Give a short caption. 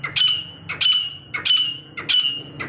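Female grey francolin calling.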